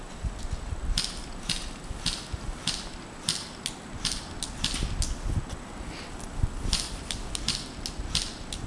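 Airsoft rifle firing single shots: a string of sharp clicks, about two a second and irregularly spaced, starting about half a second in, with low wind rumble on the microphone.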